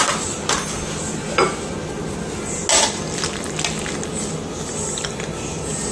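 Utensils clinking and knocking against dishes: a handful of short, sharp clinks, the loudest one about halfway through.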